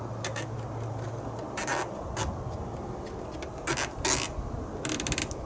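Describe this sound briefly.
A strap being ratcheted tight around a metal jerry can on a tyre carrier: irregular sharp clicks.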